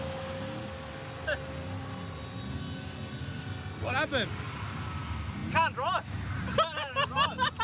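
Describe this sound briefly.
Ford Falcon's engine revving up and down over and over, heard from inside the car's cabin while it is driven round the track.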